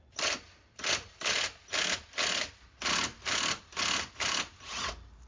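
Power impact wrench hammering in about ten short trigger bursts, roughly two a second, loosening the spring-loaded top cap bolt of a 1977 Kawasaki KZ400 front fork tube.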